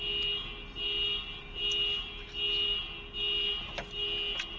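Car alarm sounding: a steady tone that repeats in pulses just under a second long with short breaks, with a few sharp clicks over it.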